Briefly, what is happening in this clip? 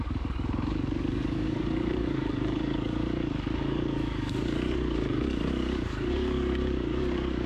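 Dirt bike engine running under way on rough singletrack, its note rising and falling continually with the throttle.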